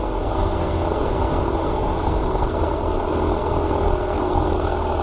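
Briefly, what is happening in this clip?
Mini bike's single-cylinder Predator 212-based engine, governor deleted, held at full throttle on a top-speed run.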